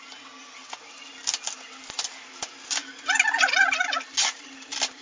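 Plastic courier wrapping on a boxed bag crinkling and crackling under the hands in several short sharp bursts, with a brief squeaky stretch about two-thirds of the way through, over a steady low hum.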